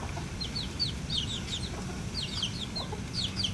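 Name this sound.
chicks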